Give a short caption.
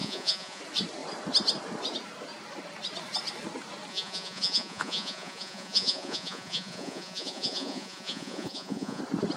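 Barn swallows twittering: faint, short high chirps in quick clusters, repeated throughout.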